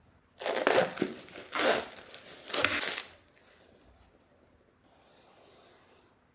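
Clear plastic shrink-wrap being torn and peeled off a phone's retail box, crinkling loudly in several swells for about three seconds. About four and a half seconds in there is a faint, soft rustle.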